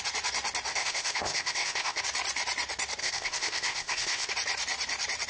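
Hand-sanding a plastic weld seam on a plastic camper-van trim piece with abrasive paper. Fast, even back-and-forth rubbing strokes that stop shortly before the end.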